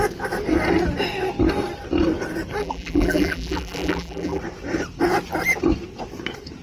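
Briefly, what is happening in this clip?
A nursing sow and her suckling piglets: an irregular jumble of small grunts and squeaks with many short clicks.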